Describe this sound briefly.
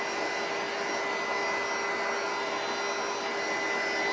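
Handheld electric heat gun running steadily, its fan blowing with a constant high whine as it heats a shrink-wrap bag.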